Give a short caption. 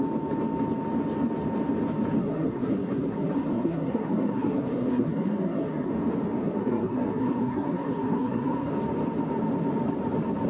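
Motorised rail drezine (track inspection trolley) running along the rails: a steady engine and running rumble with a whine that slowly creeps higher in pitch.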